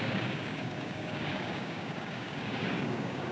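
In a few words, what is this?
ocean waves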